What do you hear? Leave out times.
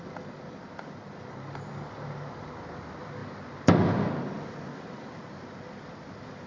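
Aerial firework shells bursting.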